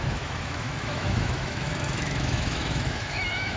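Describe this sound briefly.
Street traffic: motorcycles and motorized tricycles running past, a steady low rumble.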